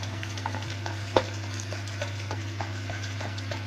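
A steel spoon beats yogurt in a stainless-steel bowl. Its strokes tap the bowl in light, regular clicks about three a second, with one louder knock about one and a half seconds in, over a steady low hum.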